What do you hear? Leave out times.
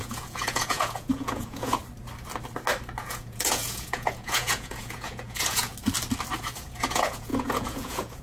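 Sealed box of trading cards being opened and its packs handled: wrapping cut and torn, with crinkling and many small taps and clicks of cardboard.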